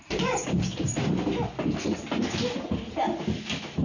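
Young children imitating puppies, making dog-like noises as they scramble after a ball, mixed with excited chatter.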